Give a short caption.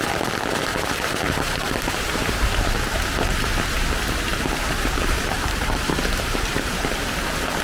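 Steady rain falling, with many individual drops ticking sharply on a nearby surface.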